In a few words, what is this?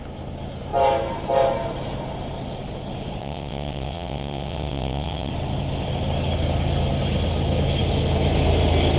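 locomotive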